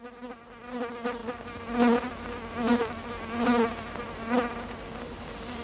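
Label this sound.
fly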